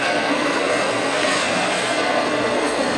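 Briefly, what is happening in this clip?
Freight train rolling past close by: a steady rush of steel wheels on rail, with rapid clicks over the rail joints and high wheel squeal here and there.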